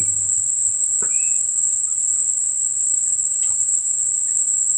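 Insects singing in one steady, high-pitched drone, with a few faint clicks and a short chirp about a second in.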